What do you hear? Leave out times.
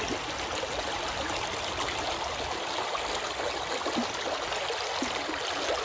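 A small, shallow creek running over rocks in riffles, a steady rushing babble.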